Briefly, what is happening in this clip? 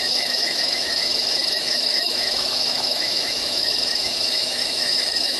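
Steady chorus of night insects, a continuous high-pitched trill that does not change, over a faint even hiss of background noise.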